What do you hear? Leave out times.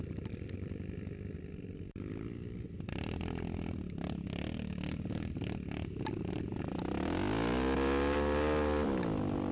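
Kawasaki KLX 150 trail bike's single-cylinder four-stroke engine under way off-road, its revs rising and falling with the throttle, along with clatter from the bike over ruts.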